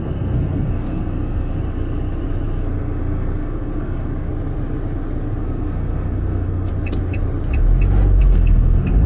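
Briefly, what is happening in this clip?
Car driving on the road.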